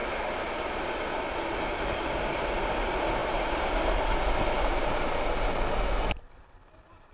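Freight train of covered goods wagons rolling through the station: a steady rushing noise of wheels on rails that grows louder, then cuts off suddenly about six seconds in.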